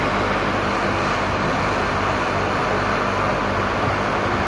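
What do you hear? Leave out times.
Hot-air rework nozzle blowing a steady hiss of air over a RAM chip, reflowing its dry solder joints under fresh solder paste.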